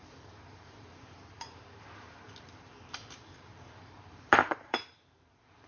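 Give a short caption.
Kitchenware clinking and clattering as dishes and utensils are handled: a few light clinks.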